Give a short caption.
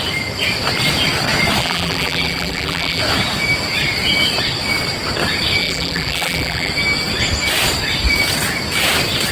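Insects droning steadily at a high pitch, with a long run of quick high chirps.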